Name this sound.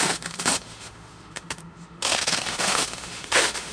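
scraping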